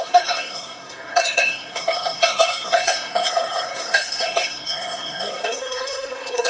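Sheep bells clanking irregularly as a flock of sheep moves along, with one long wavering sheep bleat about five and a half seconds in.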